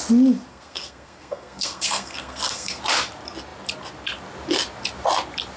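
Close-miked chewing of spicy saucy noodles, with many scattered short sharp clicks and wet smacks. A short hummed note about half a second in is the loudest sound.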